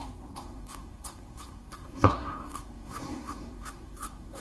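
King C. Gillette double-edge safety razor with a Feather blade scraping through lathered stubble in short, faint strokes, about three or four a second, with one louder click a little over two seconds in. The blade is tugging rather than gliding.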